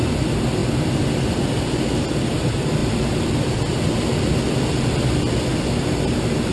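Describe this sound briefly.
Steady, loud rush of airflow over a glider's canopy in flight, mixed with the distant drone of the tow plane's propeller engine ahead.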